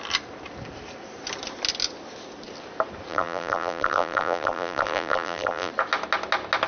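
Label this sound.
power tool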